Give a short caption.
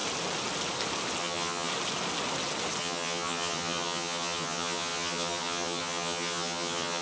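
Steady rain falling, an even hiss of many drops that holds at one level throughout.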